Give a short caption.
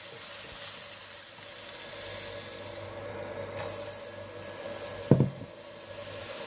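Vegetables sizzling in a hot nonstick frying pan as they are stir-fried, with a slotted spatula scraping and now and then knocking sharply against the pan.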